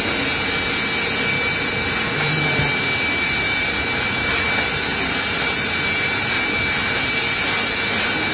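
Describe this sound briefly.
Steady running noise of a room of automatic flex-PCB tape-applying machines: an even hiss with a steady high-pitched whine running through it.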